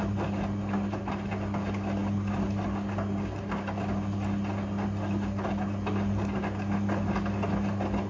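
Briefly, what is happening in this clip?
Midea front-loading washing machine's drum motor running through one wash-tumble turn, a steady hum with wet clothes tumbling in the drum.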